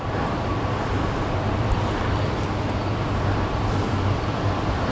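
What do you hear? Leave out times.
Steady outdoor background noise: a low rumble with a faint hiss over it, slowly growing louder.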